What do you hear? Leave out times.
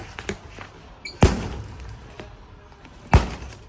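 Bolt cutters snapping through the straps of a compressed clothing bale.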